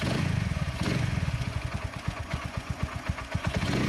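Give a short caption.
Small motorcycle engine running at idle, a fast, even putter. Its manifold vacuum is holding the vacuum fuel cut-off valve open, so fuel flows to the carburetor.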